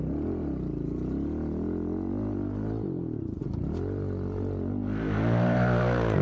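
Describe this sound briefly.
Kawasaki KLX110 pit bike's small single-cylinder four-stroke engine revving up and down as it is ridden hard through tight corners, heard from the rider's helmet.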